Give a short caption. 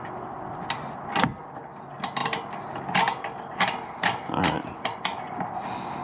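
Hand ratchet clicking in short, irregular strokes, with scattered metallic clicks and knocks from the socket and tool being worked on a fastener in a cramped space.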